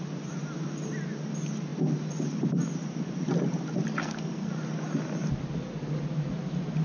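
Light knocks and handling sounds on a kayak, the loudest knock about two and a half seconds in. Short high chirps repeat through the first half.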